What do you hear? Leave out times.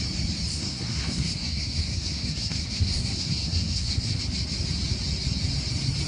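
Steady chorus of insects chirring outdoors: a continuous high buzz with a fine, rapid pulse, over a low, uneven rumble of wind on the microphone.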